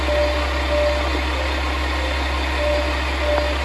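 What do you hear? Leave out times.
Steady low rumble of an idling diesel engine.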